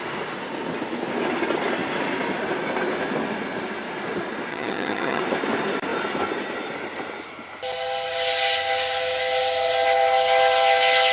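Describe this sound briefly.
DSB class F steam tank locomotive passing with its train, steam hissing.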